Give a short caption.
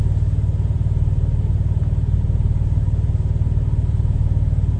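Steady low rumble of a Ford F-150 pickup idling, heard from inside the cab.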